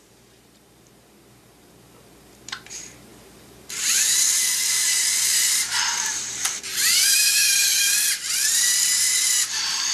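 LEGO Mindstorms EV3 servo motors whining through their gears in several bursts as the GRIPP3R robot drives and closes its claws on a stack of tires. The whine starts about four seconds in, rises in pitch at the start of each burst, and stops near the end.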